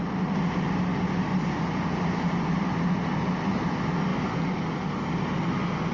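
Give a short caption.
Heavy engine running steadily, a constant loud drone with no change in pitch.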